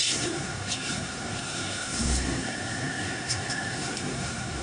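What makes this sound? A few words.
paper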